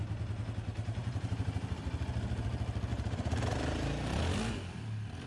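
Sport quad's engine idling with a fast, pulsing beat, then revving up as the quad pulls away about three and a half seconds in.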